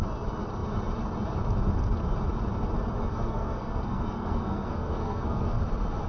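Steady low rumble of a car's tyres and engine at about 70 to 80 km/h, heard from inside the cabin.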